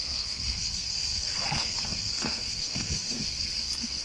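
A steady, high-pitched chorus of insects chirring.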